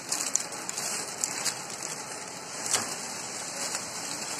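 Flow-wrapping packaging machine running, a steady mechanical noise with a few sharp clicks, the clearest about three seconds in.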